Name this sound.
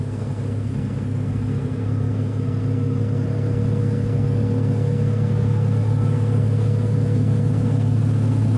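tractor engine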